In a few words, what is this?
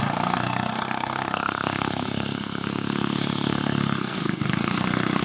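boat engine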